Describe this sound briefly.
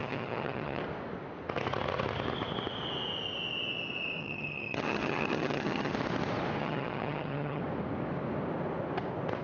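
Fireworks display.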